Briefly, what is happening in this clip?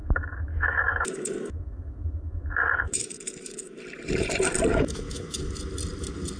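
Stream water heard underwater.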